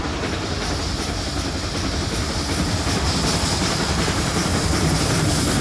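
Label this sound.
steam locomotive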